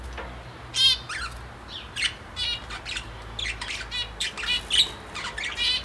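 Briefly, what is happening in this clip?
Mixed aviary flock of budgerigars and zebra finches calling: a steady stream of short chirps and calls.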